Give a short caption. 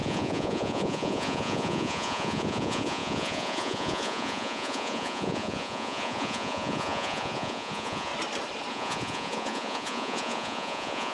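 Ride-on miniature railway train running along its narrow-gauge track, with a steady rattle and dense clicking from the passenger cars' wheels on the rails.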